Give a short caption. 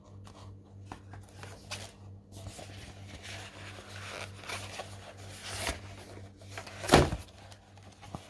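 Handling noise from a padded fabric carrying case as a portable CD player is fitted into it: rustling and scraping.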